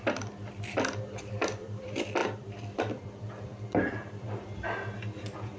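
Trigger spray bottle of glass cleaner squirted at a glass sheet about six times, a sharp click roughly every 0.7 seconds, the last one about four seconds in the loudest. After it comes faint rubbing as a cloth wipes the glass.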